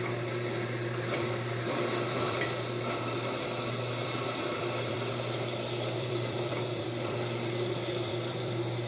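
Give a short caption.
FELI NBM-200 electric nut butter grinder running steadily, its grinding discs milling blackcurrants into paste: a constant motor hum with a steady high whine.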